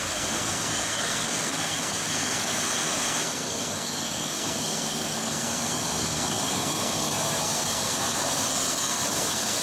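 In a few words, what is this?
steam locomotive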